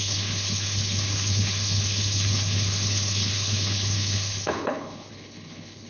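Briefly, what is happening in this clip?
Pumpkin cubes sizzling in oil in a frying pan: a steady, loud hiss over a low hum.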